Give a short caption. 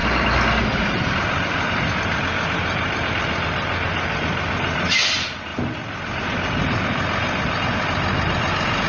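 Cummins ISC 5.9-litre straight-six turbo diesel of a 1997 Ford LT8000 dump truck running steadily.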